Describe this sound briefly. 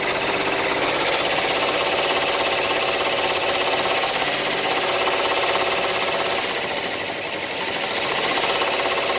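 Baby Lock Enterprise ten-needle embroidery machine stitching steadily at its 1000-stitches-per-minute setting, a fast even chatter of the needle bar and hoop drive.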